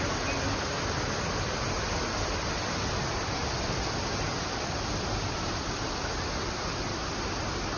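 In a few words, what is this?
waterfall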